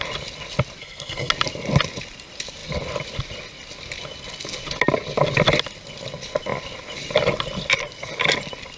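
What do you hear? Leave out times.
Someone pushing through thick dry brush on foot: irregular rustling and scraping of twigs and branches against clothing and a head-mounted camera, with scattered snaps and knocks.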